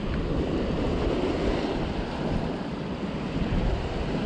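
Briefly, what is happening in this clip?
Sea waves washing and breaking against rocks, with wind buffeting the microphone: a steady rushing noise that swells and eases unevenly.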